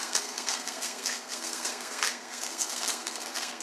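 Packing wrap crinkling and rustling in quick irregular crackles as small glass tasting spoons are unwrapped by hand.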